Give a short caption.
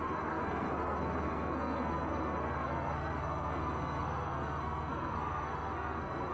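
Arriving jet airliner's engines.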